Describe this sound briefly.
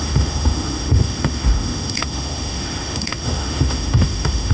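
Computer mouse clicking.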